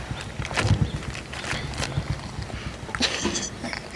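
Soft, irregular taps and crinkling of a plastic marshmallow bag as marshmallows are picked out and pushed into the mouth, with a short muffled vocal sound about three seconds in.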